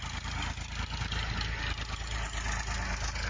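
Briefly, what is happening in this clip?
Vehicle engine running steadily.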